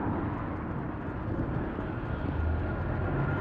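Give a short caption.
City road traffic heard from a moving bicycle.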